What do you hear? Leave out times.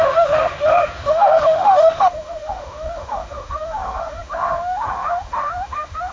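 A pack of beagles baying, several voices overlapping as the hounds run a scent trail.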